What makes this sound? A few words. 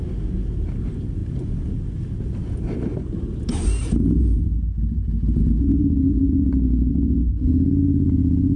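motorcycle exhaust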